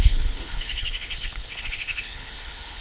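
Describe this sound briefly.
An animal calling in short, high-pitched, rapidly pulsing trills, four bursts in all.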